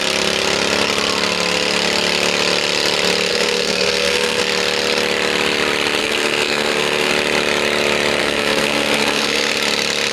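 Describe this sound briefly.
Red garden tractor's engine running hard under load as it pulls a weight-transfer sled, a steady note with slight wavering in pitch.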